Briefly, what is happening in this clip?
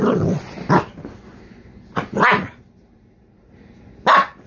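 Small dog barking and growling in play.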